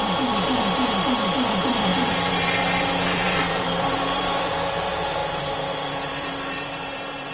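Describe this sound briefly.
ShopBot CNC router cutting plywood.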